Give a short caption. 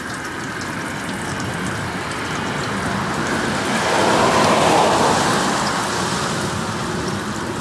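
Spring water running from a pipe and splashing.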